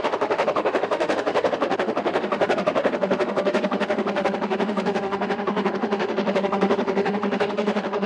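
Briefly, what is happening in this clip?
Narrow-gauge steam locomotive passing with a train of coaches: a fast run of chuffing exhaust beats.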